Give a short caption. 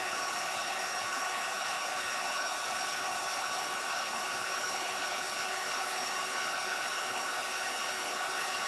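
Handheld craft heat gun blowing steadily, a constant rush of air with a thin, steady whine, drying and pushing wet alcohol ink across a resin-coated tumbler.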